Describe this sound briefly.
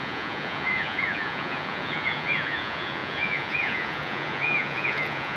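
Riverside ambience: a steady rush of outdoor noise with a low steady hum under it.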